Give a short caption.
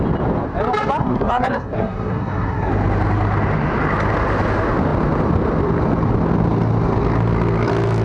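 Rushing wind on a bicycle-mounted camera riding at speed among road traffic.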